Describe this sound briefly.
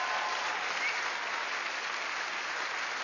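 Audience applauding steadily.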